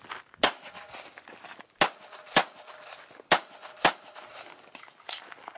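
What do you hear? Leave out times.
Handgun shots fired at speed on an IPSC stage, often in quick pairs, in strings of several shots with short pauses between them, about two dozen shots in all.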